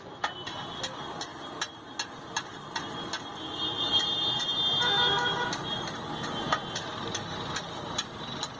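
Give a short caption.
Steel spatula striking and scraping on a large flat iron tawa as pav bhaji is stirred and spread.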